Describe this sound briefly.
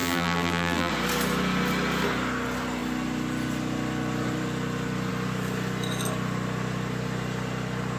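Kalamazoo 8C horizontal band saw running with its blade cutting through square steel tubing: a steady motor and drive hum, with a few faint metallic ticks.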